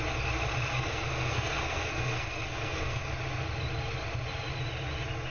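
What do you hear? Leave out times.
2014 Ford Mustang's 3.7-litre V6 cruising, heard from outside at the front of the car, with a steady heavy low rumble of wind and road noise over the engine.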